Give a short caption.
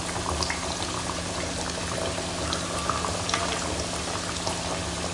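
Breadcrumb-coated chicken kababs frying in hot oil in a pan on medium flame: a steady bubbling sizzle with scattered small pops and crackles.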